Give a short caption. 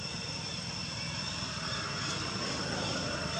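Outdoor ambience.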